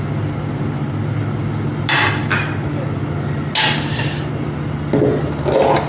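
Kitchenware being handled: two sharp clinks of a dish or utensil set down, about a second and a half apart, over a low steady hum.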